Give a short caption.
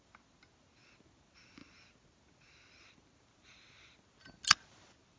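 Tobacco pipe being relit with a lighter: a series of soft puffing draws on the pipe stem.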